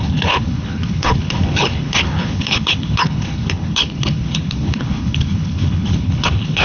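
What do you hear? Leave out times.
Metal spoon stirring fried rice around a frying pan, with irregular clicks and scrapes of the spoon against the pan.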